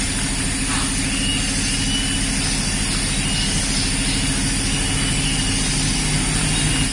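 Small motorcycle engine running at a steady low speed, a constant low drone that cuts off abruptly near the end.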